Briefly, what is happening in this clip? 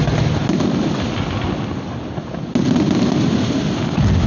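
Fireworks going off close by.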